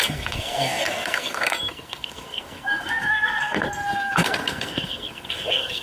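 A flock of baby chicks and ducklings peeping together, with sharp wooden knocks and a metal latch hook being worked as the wooden door of their pen is opened. A drawn-out squeak runs for over a second about three seconds in.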